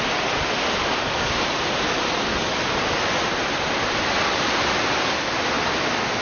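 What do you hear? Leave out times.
Storm-driven lake waves breaking and rolling onto the shore in a gale, a steady dense rush of surf with strong wind gusting across the microphone.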